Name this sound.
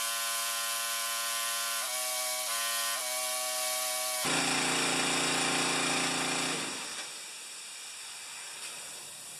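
pressure washer engine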